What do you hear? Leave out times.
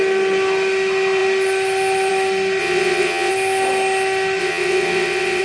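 High-speed milling spindle of a PAX6050V2 CNC milling machine cutting plastic with a small end mill: a loud, steady high whine with overtones over the hiss of cutting.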